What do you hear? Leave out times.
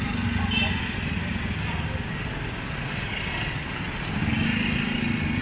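City street traffic: engines of passing vehicles swell and fade a few times over a steady hum of traffic, with people's voices in the background.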